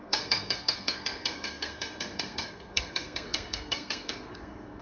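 A metal spoon clinking quickly against a small steel bowl, about six clinks a second, as food is stirred in it. There is a brief pause near the middle.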